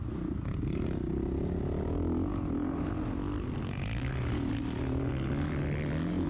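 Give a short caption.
Motocross bike engine at race pace, heard from the rider's own on-board camera, its pitch rising and falling again and again as the throttle opens and closes through the corners and straights.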